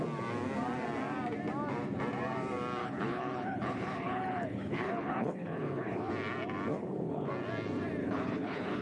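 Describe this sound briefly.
Honda CR500 two-stroke single-cylinder dirt bike engine revving hard under load as it climbs a steep hill, its pitch rising and falling constantly with the throttle.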